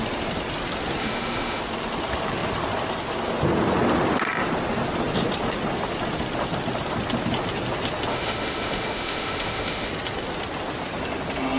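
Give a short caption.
Layered pirate-ship sea ambience: a steady rushing wash of sea and weather noise.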